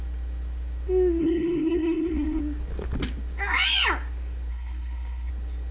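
Domestic cat meowing: a long, low, level meow starting about a second in, a thump around three seconds, then a shorter, higher meow that rises and falls. A steady low hum runs underneath.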